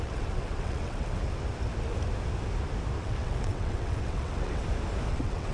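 Steady rushing of water released through a dam spillway, loud and even, with a heavy low rumble.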